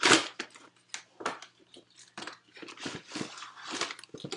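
A cardboard box with a clear plastic window being handled and opened: irregular crinkles, rustles and taps, the loudest a burst just after the start.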